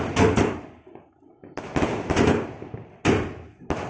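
A 120-shot sky shot fireworks cake firing: shells bursting overhead in a rapid, irregular string of sharp bangs, each dying away over about half a second. A brief lull comes about a second in.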